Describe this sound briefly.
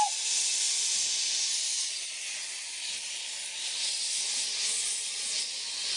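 Steady hiss of escaping steam in the cab of the 1855 Fairy Queen steam locomotive.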